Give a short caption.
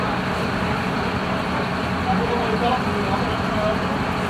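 Steady hum of an idling fire engine under indistinct chatter of people standing nearby.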